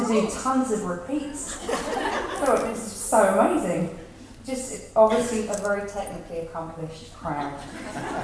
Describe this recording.
For Shetland Wool Week this year, I decided that I needed to launch a new sound piece. The piece is called Knitting Pundits, and involves myself and my wondrous comrade Louise Scollay (AKA Knit British) commentating on the technical skillz of knitters in the manner of football pundits. We wrote out a script which included a lot of word play around foot-work (football) and sock construction (knitting) and also involving superb puns involving substitutions (as in when you run out of yarn) and so on. We read out our entertaining script and then explained that to really bring the concept alive, we needed some sounds from the audience - the sense of an engaged stadium of knitters, following the play with rapt attention. To collect their responses and to create this soundscape, I read out scenarios in knitting which I then correlated to football. An offside situation; a knitting foul; a goal; winning the match; and making it to the wool cup.